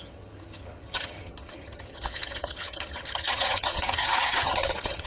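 A baseball card pack's foil wrapper crinkling as it is torn open and handled: a light crackle that grows louder about two seconds in and dies away near the end.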